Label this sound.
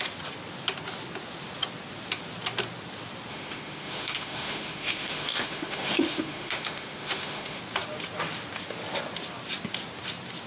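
timing chain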